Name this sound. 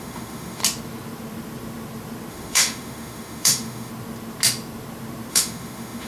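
multimeter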